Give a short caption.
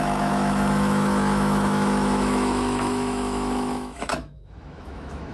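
Nescafé Dolce Gusto capsule coffee machine: a series of clicks and knocks as the cup and capsule are set in place.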